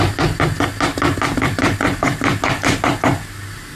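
A spoon stirring cocoa cake batter in a bowl, clicking against the side in a quick, even rhythm of about six strokes a second, then stopping about three seconds in.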